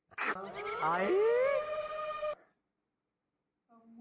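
A person's loud wordless vocal outburst, starting sharply and rising in pitch, lasting about two seconds before cutting off suddenly.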